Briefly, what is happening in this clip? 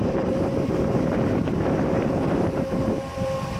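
A spinning balloon ride in motion, heard from a gondola: a steady rumble of the running ride with air rushing over the microphone.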